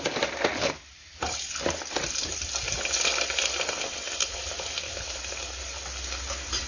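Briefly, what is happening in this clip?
A few sharp clacks of a metal slotted spatula against a stainless steel pot.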